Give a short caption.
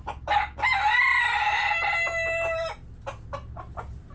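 Backyard hens clucking in short repeated calls.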